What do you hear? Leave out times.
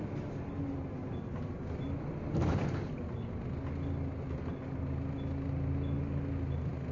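Volvo B7TL double-decker bus heard from the upper deck: its driveline whine falls in pitch as the bus slows.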